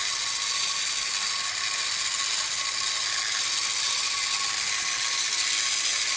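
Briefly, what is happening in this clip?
Battery-operated 1950s Masudaya Space Commando tin toy robot walking under remote control: its small electric motor and gear train run with a steady mechanical clatter and a faint wavering hum beneath. The sound starts suddenly as the remote's button is pressed.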